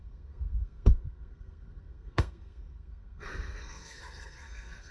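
Two sharp knocks, about a second in and again a second later, then a domestic cat hissing, a breathy hiss from about three and a half seconds in that lasts to the end.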